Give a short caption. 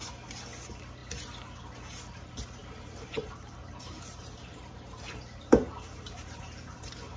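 Silicone spatula stirring thick chocolate batter in a stainless steel bowl.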